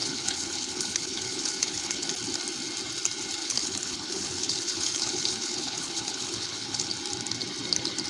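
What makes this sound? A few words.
deep frying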